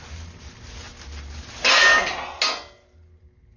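Loaded steel jack stand letting go under the press: a loud metallic clank with a brief ringing about one and a half seconds in as the ratchet bar releases, then a second short clank.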